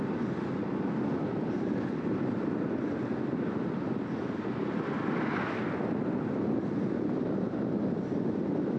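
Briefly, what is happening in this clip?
Steady rushing wind noise on the microphone of a road bike travelling at about 45 km/h in a time-trial effort.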